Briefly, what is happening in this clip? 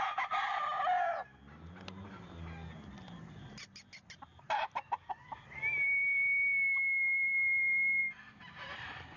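Gamefowl roosters crowing again and again, with clucking from the pens.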